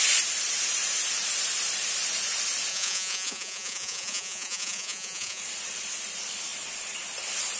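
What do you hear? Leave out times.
Shredded vegetables and green chillies sizzling in hot oil in a wok, stirred with a metal spatula.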